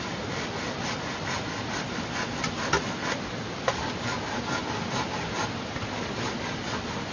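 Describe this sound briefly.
Hand work on wood: rubbing and scraping.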